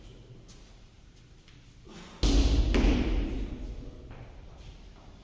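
Medicine ball thrown hard against a wall: two heavy thuds about half a second apart, about two seconds in, echoing as they fade.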